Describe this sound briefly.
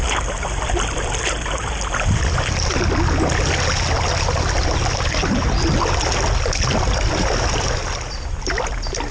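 Kayak paddle strokes splashing and water trickling as the boat glides along a river.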